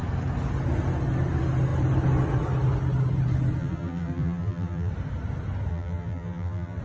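A vehicle engine running: a low rumble with a steady hum that swells and then fades away after about four seconds.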